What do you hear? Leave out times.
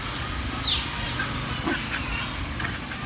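Bird chirping outdoors in quick runs of short, high calls, one run early and another after a pause, over a steady low rumble.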